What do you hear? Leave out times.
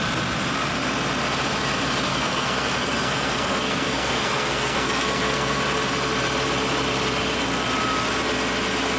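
Kubota crawler combine harvester's diesel engine running steadily as the machine drives on its tracks.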